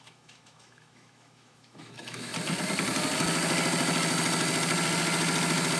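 Kenmore zigzag sewing machine starting up about one and a half seconds in, after a quiet spell with a few faint ticks. It then runs steadily at speed, sewing a zigzag stitch.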